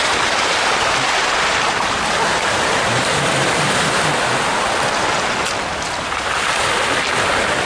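Steady rushing noise of wind on the microphone, with a few crunching footsteps on a gravel path in the second half.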